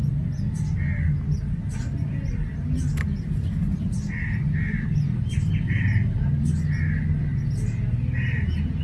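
Indian robin nestlings giving short begging calls, about ten of them spaced unevenly, some in quick pairs, over a steady low hum.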